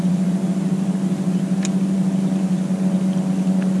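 Electric trolling motor humming steadily, with a single light click about two seconds in.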